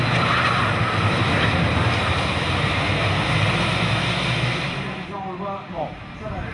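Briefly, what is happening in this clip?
A pack of two-stroke racing karts accelerating away together from a race start.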